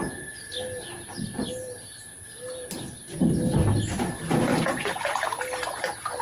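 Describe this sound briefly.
Birds calling faintly.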